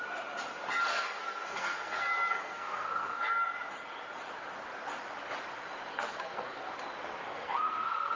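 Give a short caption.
A battery-electric Brookville Liberty streetcar passing on street-running track.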